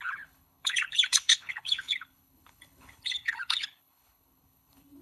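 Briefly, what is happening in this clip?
Budgerigar chirping and chattering in short bursts of rapid high notes, with pauses between bursts.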